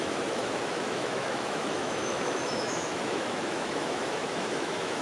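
Steady rush of a river flowing over rocks, a constant even wash of water sound.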